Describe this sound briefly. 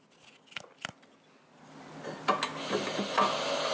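A lime is rubbed on a fine grater for zest.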